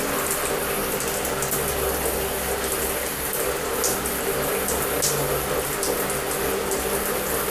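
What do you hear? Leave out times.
Shower running: a steady spray of water falling on a tiled floor, with sharp little splashes of drops.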